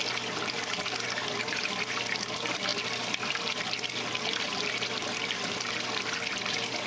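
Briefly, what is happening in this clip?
A 1968 Whirlpool-built Kenmore 900 series top-loading washer agitating a full load: water churning and sloshing in the tub with each back-and-forth stroke of the agitator, over a steady motor hum.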